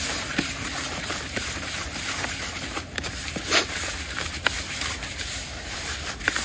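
Hands mixing moistened fishing groundbait: a steady gritty rustling with scattered light clicks and ticks.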